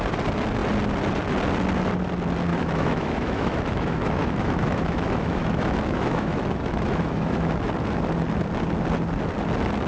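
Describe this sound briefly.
Caterham Seven race car's four-cylinder engine running hard at high revs, with heavy wind rush over the open cockpit, heard from inside the car.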